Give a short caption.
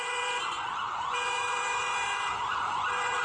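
Emergency vehicle siren on a fast yelp, quick rising sweeps repeating over and over.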